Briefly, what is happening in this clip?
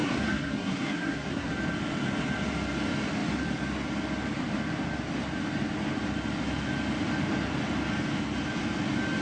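Diesel engine of a heavy road-construction machine running steadily at working speed, a constant low rumble and hum with no pauses.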